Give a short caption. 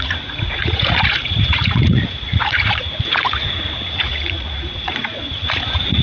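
Canoe paddle dipping and pulling through lake water, with small splashes and drips off the blade, over a faint steady high tone.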